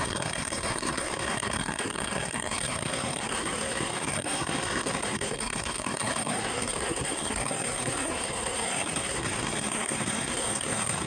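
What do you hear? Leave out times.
Helicopter turbine engine and rotor running steadily, heard from inside the aircraft: a loud, even rushing noise with a constant high-pitched whine over it.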